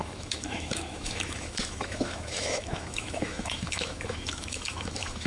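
Close-up eating sounds of curry being chewed: soft, irregular wet mouth clicks and smacks.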